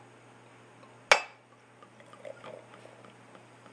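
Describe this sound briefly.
Sparkling wine poured from a glass bottle into a champagne flute.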